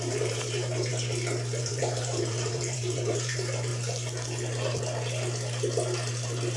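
Steady low hum under a faint trickle of running water.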